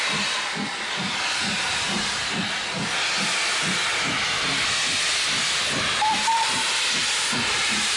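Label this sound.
steam locomotive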